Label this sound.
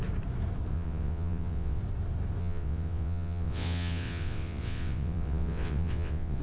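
bus engine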